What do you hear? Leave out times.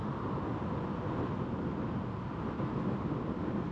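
Car driving along a road: steady engine and tyre noise.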